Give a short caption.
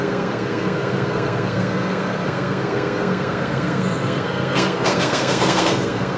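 Vintage 1967 Otis traction elevator's machinery running after a hall call.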